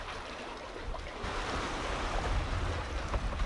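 Water rushing and breaking in the wake of a fast-moving sailing yacht, with wind buffeting the microphone. The rush steps up, louder and fuller, about a second in.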